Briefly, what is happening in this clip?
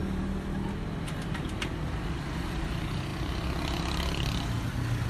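Street traffic: motor vehicle engines running and passing close by, a steady low rumble that swells and fades.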